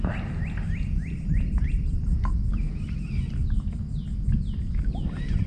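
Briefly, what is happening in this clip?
Outdoor ambience of a steady low rumble, like wind on the microphone.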